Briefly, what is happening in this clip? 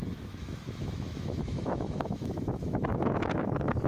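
Wind buffeting the microphone, with sea waves washing onto a shingle beach underneath.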